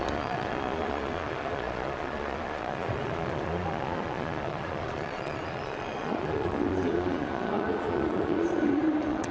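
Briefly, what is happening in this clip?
Steady crowd noise from a packed baseball stadium: a continuous wash of cheering and chatter with scattered single voices rising out of it.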